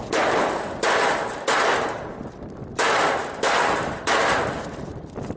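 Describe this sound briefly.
Gunfire.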